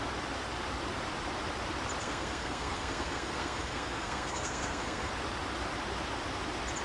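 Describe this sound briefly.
Outdoor nature ambience: a steady, faint rushing hiss like running water or wind.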